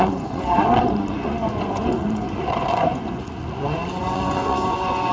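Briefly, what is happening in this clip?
Stand-up jet ski's engine running across the water, its pitch dipping and climbing again several times as the throttle comes off and back on through turns.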